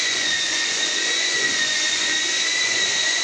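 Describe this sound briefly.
Handheld electric paddle mixer running with a steady high whine as it stirs wet cement mortar.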